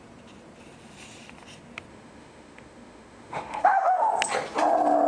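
A dog whining and barking in loud, drawn-out cries, starting about three seconds in after a quiet stretch. It is fussing to be let outside.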